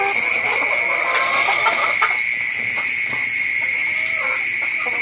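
Brown laying hens in a cage making short, soft clucking calls, over a steady high-pitched whine.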